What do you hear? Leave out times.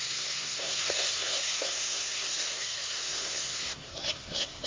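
Minced garlic sizzling loudly in hot oil in a pan.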